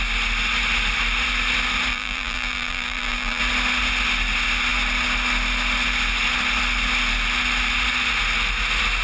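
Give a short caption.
Onboard sound of an electric-powered RC Cessna 185 floatplane in flight: its motor and propeller run as a continuous loud drone over a steady rush of air, and the pitch steps up and down a little a few times.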